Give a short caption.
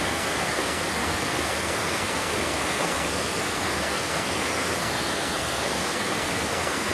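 Mountain waterfall and its side cascades pouring down steep rock slabs into a rocky stream: a steady, unbroken rush of falling water.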